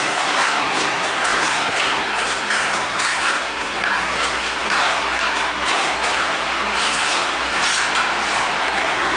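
Irregular scraping and knocking of a hand tool against the rendering machine's metal frame as caked mortar is cleaned off, over a steady hiss.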